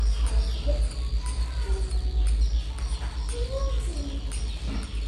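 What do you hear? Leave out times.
Baby macaque suckling milk from a bottle, with small sucking clicks and several soft, short squeaks and coos that slide up and down in pitch, over a steady low hum.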